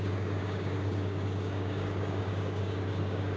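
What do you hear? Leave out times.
A truck-mounted borewell drilling rig running steadily: a constant low engine and compressor drone under a loud rushing hiss of air and water spraying out of the borehole, the sign that the bore has struck water.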